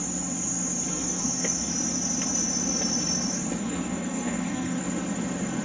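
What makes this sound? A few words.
cicada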